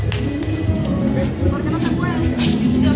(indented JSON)
{
  "title": "Cancha de basquet, Mompós, Bolívar, Colombia - Mujeres y balón",
  "date": "2022-05-02 03:49:00",
  "description": "Un grupo de adolescentes se prepara para jugar fútbol en una cancha de cemento junto al río Magdalena",
  "latitude": "9.23",
  "longitude": "-74.42",
  "altitude": "12",
  "timezone": "America/Bogota"
}